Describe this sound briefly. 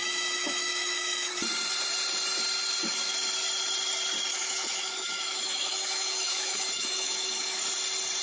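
Band saw running and cutting through a wooden board: a steady machine whine with the blade's hiss in the wood.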